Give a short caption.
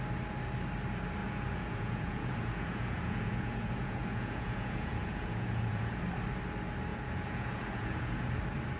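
Steady background noise: an even hiss with a faint constant hum and a low rumble that swells a few times.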